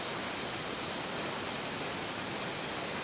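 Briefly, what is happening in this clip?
Glassblowing lathe's gas burner flame burning with a loud, steady rushing hiss.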